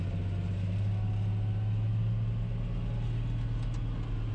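John Deere 8100 tractor's six-cylinder diesel engine running steadily under load while pulling a disc harrow, heard from inside the cab as a steady low hum.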